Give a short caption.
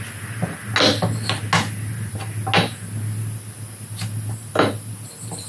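Wooden blocks handled on a table saw's top and against its fence, giving about six sharp knocks at irregular intervals, with light pencil marking, over a low steady hum.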